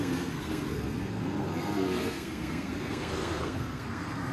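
Motocross bikes racing on the track, their engines revving, rising and falling in pitch over and over as the riders work the throttle.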